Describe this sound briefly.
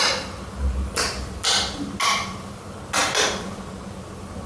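Repeated kisses on a plastic bottle: six short, sharp lip smacks, the last two close together.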